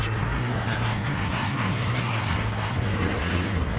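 Propeller warplanes' piston engines droning steadily: a dense rumble with a held low pitch.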